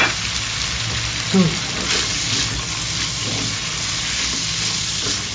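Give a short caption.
Stir-fry sizzling steadily in a hot pan as it is stirred, the peppers and onion just added.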